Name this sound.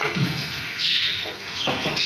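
bird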